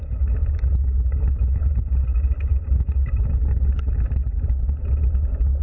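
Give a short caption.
Ride noise from a moving mountain bike heard through a bike- or body-mounted action camera: a loud, steady low rumble of wind and vibration over tyres rolling on a dirt trail.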